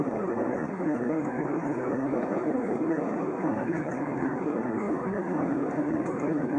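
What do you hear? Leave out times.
Airbus A320 cabin noise: a steady, loud roar of engines and airflow with a low drone running under it, unchanging throughout.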